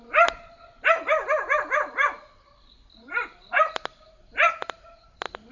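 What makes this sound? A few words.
dog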